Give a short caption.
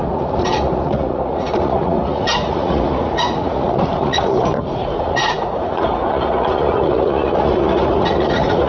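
DP railcar running along the track.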